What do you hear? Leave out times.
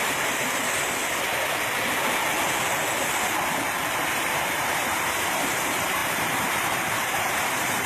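Water running and splashing over rocks from a small cascade and a shallow stream, a steady rushing hiss that shifts in level abruptly a few times.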